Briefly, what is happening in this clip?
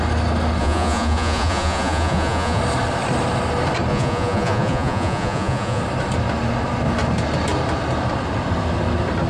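Caterpillar 320D excavator's six-cylinder diesel engine running steadily under hydraulic load as it digs and swings loads of sand.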